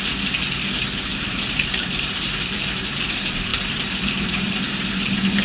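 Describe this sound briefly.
Steady rain falling during a thunderstorm, an even hiss with scattered sharp ticks.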